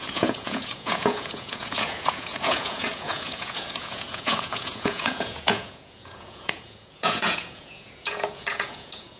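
Steel spoon scraping and pressing boiled tomato pulp through a plastic colander mesh to strain it: a dense run of scratching and rubbing for about six seconds, then a few separate louder scrapes.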